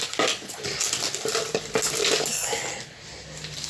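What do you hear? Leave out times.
Crinkling and rustling of plastic wrapping, with irregular small clicks and knocks, as toy doll packaging and its pieces are handled.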